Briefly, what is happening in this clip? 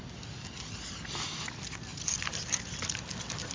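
A steady low outdoor rumble with scattered light ticks.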